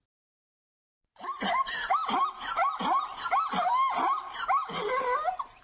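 Zebra calling: a run of yelping, barking calls, about two a second, each rising and falling in pitch, starting about one and a half seconds in and fading away near the end.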